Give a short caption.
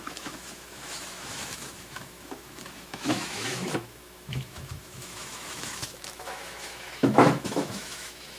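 Trading-card box packaging and cards being handled: rubbing and rustling with scattered light clicks and taps, in a few louder bursts.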